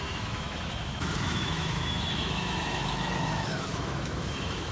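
Busy street traffic, with motorcycle and scooter engines running and passing close by. It grows louder about a second in.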